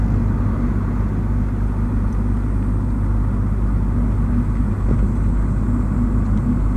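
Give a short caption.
Nissan Note e-POWER under way: a steady low rumble of road and drivetrain noise that holds evenly throughout.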